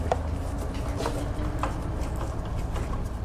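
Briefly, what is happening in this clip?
Screwdriver backing out a long Torx T25 screw.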